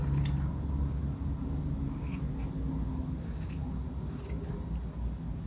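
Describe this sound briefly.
Scissors snipping through the yarn strands of a pompom, trimming them to an even length: several short, faint snips at irregular intervals.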